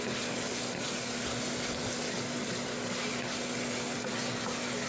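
Diced pineapple sizzling and crackling in a pan as the last of its sugar syrup cooks away, with a spatula stirring and scraping through it. The sizzle is the sign that the pineapple has reached the point for the filling.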